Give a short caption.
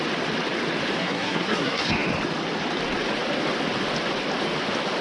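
Stream rushing over rocks.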